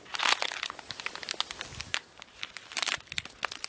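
A strip of plastic instant-coffee sachets being handled and crinkled by hand: a run of sharp crackles and crinkles, densest about half a second in and again about three seconds in.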